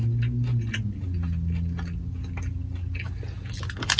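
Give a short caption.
Fried cheese curds being chewed with crunching.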